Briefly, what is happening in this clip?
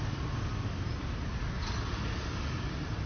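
Steady low rumble of street traffic with motorbikes going by.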